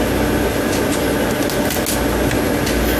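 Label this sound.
oscilloscope knob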